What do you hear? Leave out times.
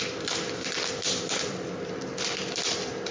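A metal teaspoon clinking against a glass mug while stirring honey.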